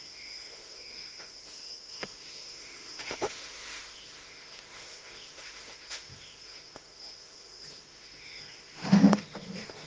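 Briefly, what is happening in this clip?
Steady, high-pitched chirring of crickets.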